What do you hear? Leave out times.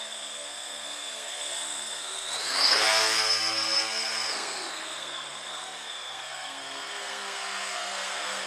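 Small electric motor and propeller of a Breeze Pro FP3 indoor foam plane whining in flight.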